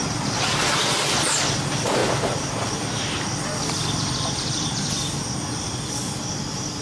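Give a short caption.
Steady outdoor insect hum.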